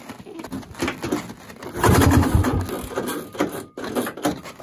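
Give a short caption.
1970 Ski-Doo Olympic's cold two-stroke engine being pull-started with its carburettor primed.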